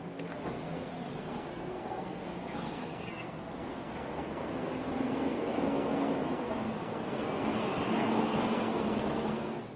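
Steady rumble of street traffic with a low engine hum, growing louder from about halfway through and falling away sharply just before the end, over background voices.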